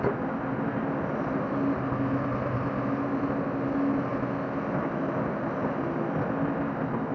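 Hyundai hydraulic excavator's diesel engine running steadily under load while it digs into soil and lifts a full bucket, a constant steady hum.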